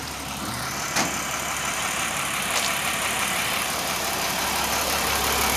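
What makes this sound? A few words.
truck engine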